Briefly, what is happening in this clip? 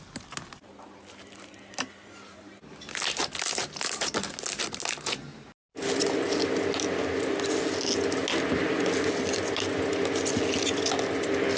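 Slime being squeezed, stretched and pressed by hand, making rapid sticky clicks and pops.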